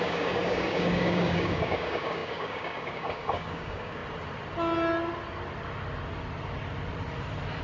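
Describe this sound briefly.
Passenger coaches rattling past over the rail joints.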